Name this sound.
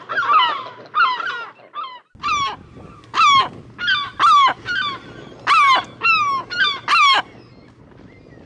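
birds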